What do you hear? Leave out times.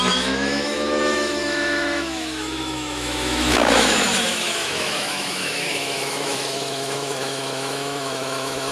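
Nitro glow engine and rotor of a 700-size RC helicopter (MSH Protos 700 Nitro) running in flight, its pitch rising and falling as it flies aerobatics.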